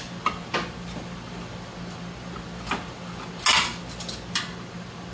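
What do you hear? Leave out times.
Knocks and clatter as the old radiator of a 1999 Jeep Cherokee XJ is worked loose from its rubber bottom bushings and lifted out.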